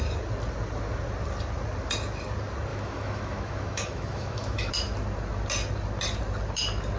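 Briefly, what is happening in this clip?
Metal spoons clinking and scraping on ceramic plates as two people eat, about ten scattered clinks over a low steady hum.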